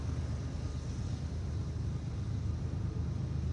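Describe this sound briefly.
Freight train passing close by.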